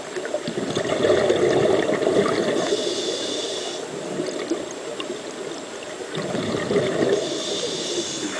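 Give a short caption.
A scuba diver breathing through a regulator underwater.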